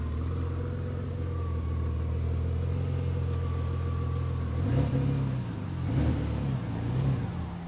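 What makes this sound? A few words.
car engine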